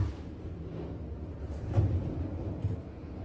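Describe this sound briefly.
New York subway shuttle train running, heard from inside the car: a steady rumble with a held hum and whine.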